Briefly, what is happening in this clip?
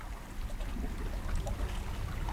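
Wind rumbling on the microphone, with small lake waves lapping and splashing irregularly at the water's edge.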